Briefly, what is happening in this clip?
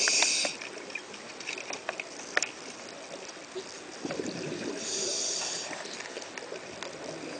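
Scuba regulator breathing underwater.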